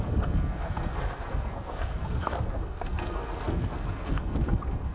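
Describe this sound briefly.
Wind buffeting the microphone and water splashing and rushing along a one-person outrigger canoe's hull and float as it is paddled over choppy ocean swell.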